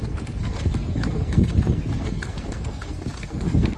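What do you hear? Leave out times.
Hooves of a horse pulling a tanga (horse-drawn cart) clip-clopping at a steady trot, over a steady low rumble.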